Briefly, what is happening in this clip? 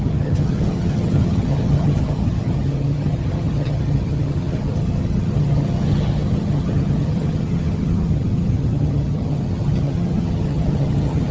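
Steady low rumble of engine and road noise from a vehicle driving, heard from on board, with a constant hum underneath and a few faint brief hisses.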